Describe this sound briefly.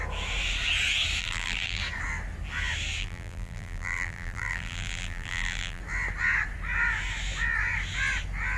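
Crows cawing over and over.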